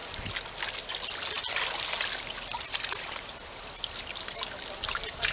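Water splashing and dripping as a wet cast net is drawn through and out of shallow water, with many small splashes over a steady trickle.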